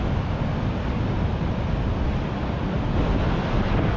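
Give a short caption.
Steady wind buffeting the microphone over surf breaking against a rocky shore.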